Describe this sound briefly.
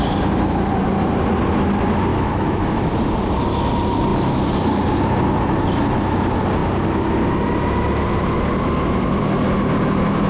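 Electric go-kart at racing speed, heard onboard: the motor's whine rises and falls as the kart accelerates and slows for corners, over a steady hum and tyre noise.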